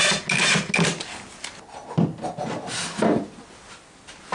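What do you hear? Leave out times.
Irregular knocks and scrapes of wooden floating shelves and their metal rod brackets being fitted to a wall.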